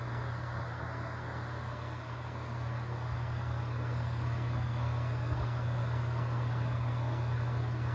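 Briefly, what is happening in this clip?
Room tone: a steady low hum under a faint even hiss, with nothing else standing out.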